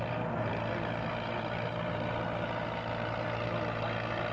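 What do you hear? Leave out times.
Farmall tractor engine running with a steady note under load as it pulls a tractor-pulling sled.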